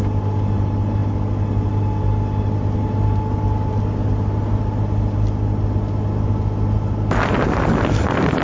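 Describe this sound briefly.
Jeep Cherokee XJ running on a winding mountain road, its engine and road noise heard from inside the cabin as a steady drone; the engine note shifts in pitch a couple of times.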